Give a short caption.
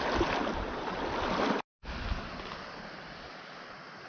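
Running stream water with wind, a steady rushing noise.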